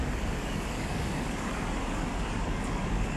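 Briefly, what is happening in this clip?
Steady street traffic noise, a continuous low rumble of road vehicles.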